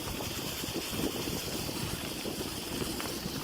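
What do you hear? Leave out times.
Wind blowing across the microphone: a steady low rush with irregular fluttering.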